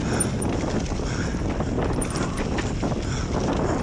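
Downhill mountain bike ridden fast over a rough dirt trail: loud wind rumble on the microphone with the tyres and the bike's chain and frame clattering rapidly and irregularly over the bumps.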